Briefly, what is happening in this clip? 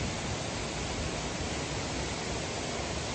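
Tiu Kelep waterfall's falling water.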